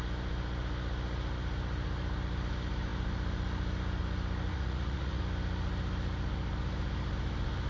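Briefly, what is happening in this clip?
A vehicle engine idling steadily with a low hum and rumble, the vehicle standing still.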